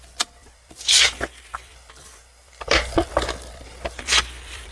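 Sheets of paper rustling and sliding as they are handled and laid on a desk, in a few short separate bursts, with a faint click or two.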